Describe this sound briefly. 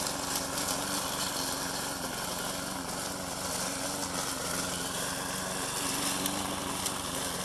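PLOW GC410 petrol push lawn mower's small engine running steadily while mowing grass and weeds, its pitch sagging slightly a couple of times.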